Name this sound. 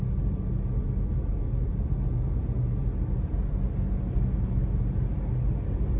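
car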